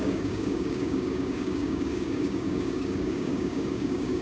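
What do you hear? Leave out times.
Steady low hum of a kitchen range hood fan.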